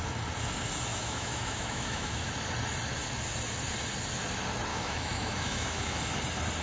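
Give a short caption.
Brazing torch flame hissing steadily on a copper line joint at a thermostatic expansion valve.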